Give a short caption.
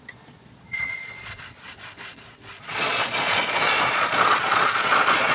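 Aerosol brake cleaner spraying onto the brake caliper and hub in two long hisses.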